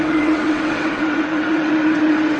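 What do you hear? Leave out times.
Steady jet engine noise at an airport: a constant drone with an unchanging hum running through it.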